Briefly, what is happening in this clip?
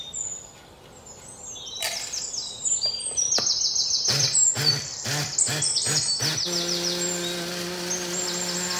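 Electric chopper motor of a hand blender running steadily as it grinds peanuts into peanut butter.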